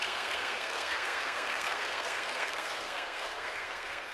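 Congregation of schoolchildren and adults applauding in a church, a steady mass of clapping that eases off near the end.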